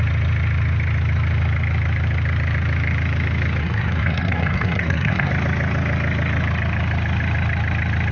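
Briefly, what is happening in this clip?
Nissan TD27 four-cylinder diesel engine idling steadily.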